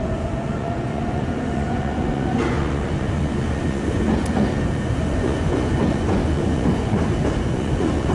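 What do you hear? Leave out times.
Hankyu electric train pulling out.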